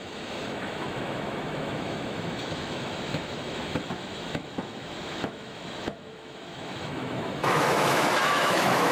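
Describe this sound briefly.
31.5 kJ CNC hydraulic die forging hammer forging a hot connecting-rod blank, its short sharp blows coming singly and in quick runs over a steady loud factory din.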